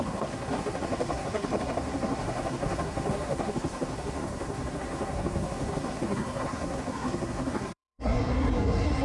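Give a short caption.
Narrow-gauge steam locomotive Welsh Pony running along the line, heard from its tender as a steady running and rail noise.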